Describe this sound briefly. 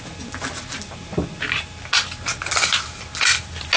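Plastic comic-book bag and backing board being handled for bagging and boarding.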